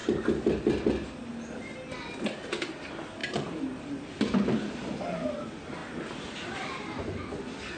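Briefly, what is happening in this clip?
Kitchen clatter: a spatula clinking and scraping in a frying pan as dry rolled oats are stirred, with several sharp knocks of utensils against pots. Voices are heard in the background.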